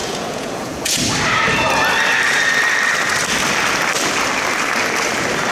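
Kendo bout: a sharp crack of a bamboo shinai strike about half a second in, followed by a long, high-pitched kiai shout from the fencers. Another, shorter shout comes near the end.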